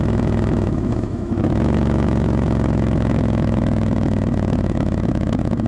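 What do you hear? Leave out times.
Triumph Scrambler 1200 XC's 1200 cc parallel-twin engine and exhaust on the move, loud, its pitch climbing as it accelerates and dropping back at each upshift, several times over.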